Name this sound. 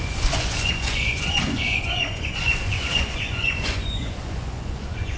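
bird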